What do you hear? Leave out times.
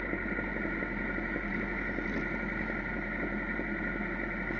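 Motorcycle engines running at low speed as a group of bikes rolls along slowly, a steady drone through a small camera's microphone.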